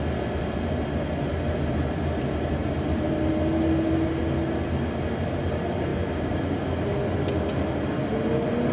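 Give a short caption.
Boeing 737-800 simulator's jet engine sound spooling up for takeoff: a steady rumble.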